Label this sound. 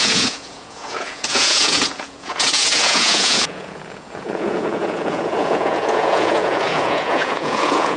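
snow blower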